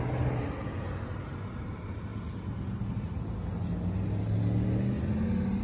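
An engine running with a steady low hum, its pitch rising a little about four seconds in.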